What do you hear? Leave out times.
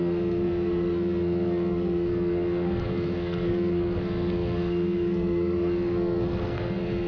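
Boat motor running at a steady, unchanging speed, a constant drone.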